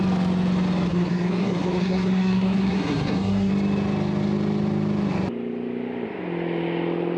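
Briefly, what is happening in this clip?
Ford Power Stroke diesel pickup engines, a 7.3L and a 6.4L, at full throttle in a side-by-side drag race. The engine note sweeps up, holds, and steps down at shifts.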